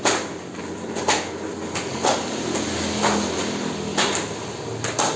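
Steady rain falling on a tiled courtyard, with a sharp tap about once a second.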